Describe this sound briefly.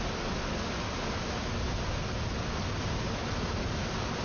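Heavy rain in a thunderstorm: a steady, loud hiss of downpour with low rumbling of thunder underneath, swelling a few times.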